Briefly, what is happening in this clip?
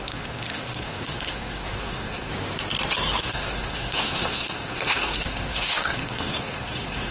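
Scissors cutting through card in short, irregular snips, cutting a stamped robin out along its outline.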